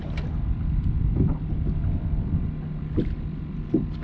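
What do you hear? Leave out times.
Wind rumbling on the microphone and water lapping against a small aluminum boat's hull.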